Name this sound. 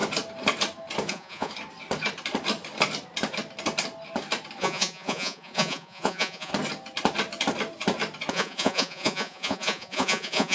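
hand strikes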